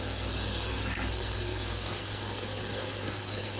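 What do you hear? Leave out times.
Scattered small clicks and taps as gloved fingers and a plastic pry tool work the flex-cable connectors on a smartphone's mainboard, over a steady low hum.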